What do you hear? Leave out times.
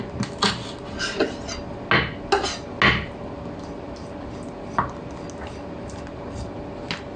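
Kitchen knife clicking and knocking on a wooden cutting board while making small cuts in raw shrimp.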